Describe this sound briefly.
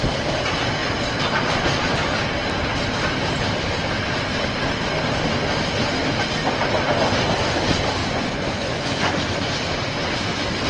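Container freight train wagons rolling past in a steady rumble, with occasional clicks of the wheels over the rail joints.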